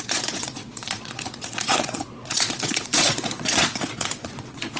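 Foil wrapper of a basketball trading-card pack being torn open and crinkled as it is pulled apart, an irregular run of crackles.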